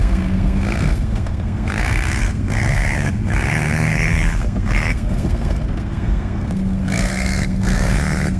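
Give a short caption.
An off-road vehicle engine running hard while riding, its pitch stepping up and down with throttle and gear changes, with repeated bursts of rushing noise.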